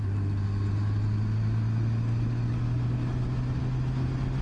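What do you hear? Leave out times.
Honda CB650R's inline-four engine running at steady cruising revs, with wind and road noise.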